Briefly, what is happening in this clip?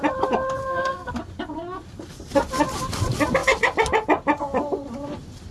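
Chickens clucking: quick runs of short clucks.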